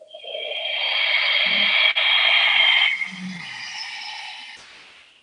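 A woman's long, audible breath close to the microphone, swelling in and then fading away over about five seconds, taken in time with a cat-cow movement; the next breath begins right at the end.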